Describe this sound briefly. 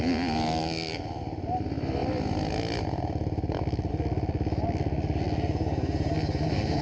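Dirt bike engines revving on the motocross track, their pitch rising and falling again and again as riders work the throttle through jumps and corners, over a steady low engine rumble.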